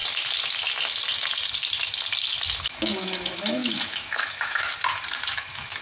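Battered salt cod sizzling and crackling in hot oil in a frying pan: a steady high hiss full of small pops.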